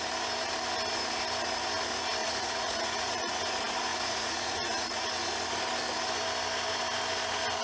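Belt sander running while a rubber cleaning stick is pressed against the moving sanding belt, rubbing the packed dust out of a clogged belt. The steady noise eases off near the end.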